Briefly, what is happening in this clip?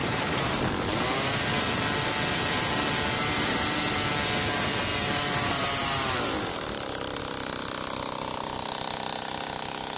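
Single-cylinder RCS 140 two-stroke gasoline model-aircraft engine on CH CDI ignition, open exhaust with no tuning pipe, turning a 16x8 propeller.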